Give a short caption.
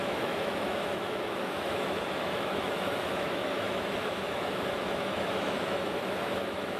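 Jet airliner engines running steadily, a loud even noise with a faint steady hum in it that neither rises nor falls.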